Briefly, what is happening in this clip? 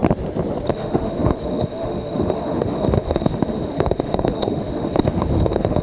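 Wind buffeting the microphone of a Scott Speedster CX bike-mounted camera at about 25 km/h in falling snow, over the steady rumble of tyres on a snow-covered road, with frequent short knocks and rattles from the bike.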